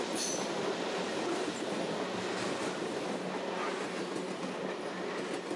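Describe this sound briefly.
Canadian Pacific coal train's loaded cars rolling along the rails in a steady rumble.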